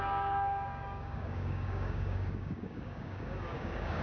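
KiHa E130 diesel railcar's horn sounding once at the start, a held chord of several steady tones lasting about a second, given as a greeting to a waving child. Under it and after it the railcar's diesel engine runs with a low rumble as the train pulls away from the platform.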